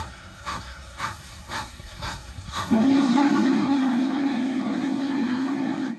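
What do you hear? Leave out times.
Norfolk and Western class J No. 611 steam locomotive working.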